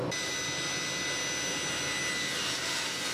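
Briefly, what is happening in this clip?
Table saw and its dust collector running with a steady drone and a held hum.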